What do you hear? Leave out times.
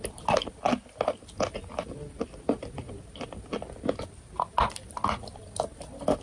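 Chunks of white and cream chalk bitten and chewed close to a microphone: dense, sharp crunching.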